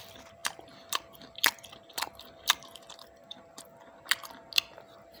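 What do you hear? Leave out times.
A person chewing a meal of rice and roti close to the microphone, with frequent sharp, wet mouth clicks and smacks at an irregular pace.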